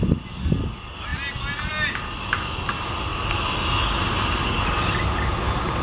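Voices briefly at the start, then a steady low outdoor rumble that swells slightly, with a short high warbling sound about a second in.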